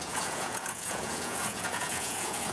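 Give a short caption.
Freight cars, mostly tank cars, rolling steadily past: steel wheels on the rail with repeated clicks over the joints and a continuous high hiss.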